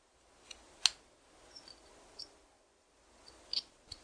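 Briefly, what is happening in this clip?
Handmade whittling knife with a 40 mm blade taking short cuts into branch wood: quiet soft scraping with a series of small sharp clicks as the blade bites and shavings come away.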